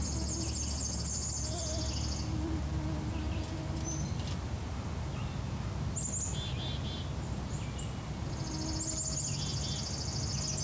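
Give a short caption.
Flies and other insects buzzing close by in a steady low drone.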